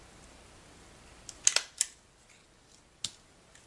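Tiny Attacher mini hand stapler clicking as it drives a staple through stacked paper feathers: a quick run of three sharp clicks about one and a half to two seconds in, then one more a little after three seconds.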